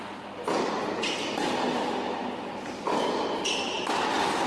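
A tennis rally: the ball struck by rackets and bouncing on the court, four sharp pops that ring on in a large indoor hall.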